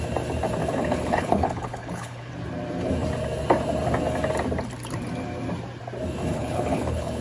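Electrolux Turbo Economia LTD06 top-loading washing machine agitating a load of clothes in water: motor hum and churning that swell and ease in surges about every three seconds.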